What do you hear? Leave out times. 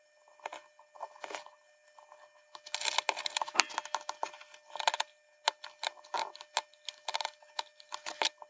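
Wire leads of loose LEDs clicking and scraping against one another and against a small circuit board as the LEDs are picked from a pile and pushed into the board's holes. The clicks are irregular.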